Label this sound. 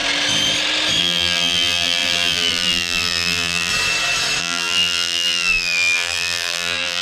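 miter saw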